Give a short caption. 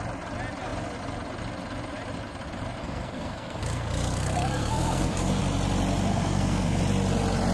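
Diesel tractor engine idling.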